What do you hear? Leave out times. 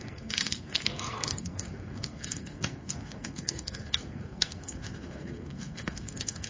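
Foil wrapper of an OXO beef stock cube being picked open and the cube crumbled between fingers: faint, irregular crinkling and crackling.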